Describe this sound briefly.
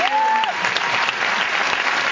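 Large audience applauding steadily.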